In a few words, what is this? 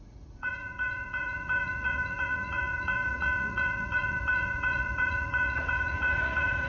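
crossing bell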